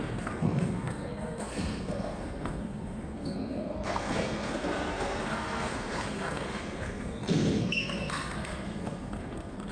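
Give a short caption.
Table tennis rally: the celluloid ball clicking off the table and the paddles in a run of sharp ticks, over a murmur of voices in a large gym hall.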